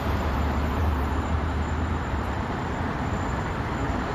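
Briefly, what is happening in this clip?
Steady background rumble and hiss.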